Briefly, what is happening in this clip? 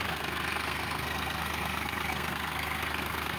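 Eicher 5660 tractor's diesel engine running steadily.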